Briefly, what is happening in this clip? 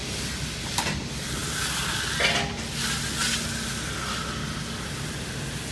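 Magnesium bull float sliding back and forth over wet, freshly placed concrete: a steady wet swishing hiss.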